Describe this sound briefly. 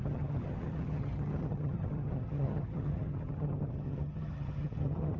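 Motorbike engine running steadily under way, an even hum.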